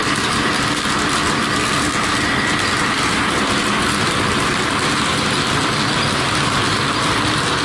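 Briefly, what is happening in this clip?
TT-scale model diesel locomotive running on layout track: a steady whir from its small electric motor and running gear, with light clicking of the wheels over rail joints and points.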